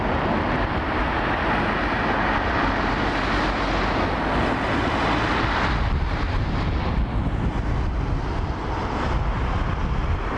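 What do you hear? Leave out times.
Road traffic: diesel lorries and cars going round and pulling away, a steady mix of engine and tyre noise.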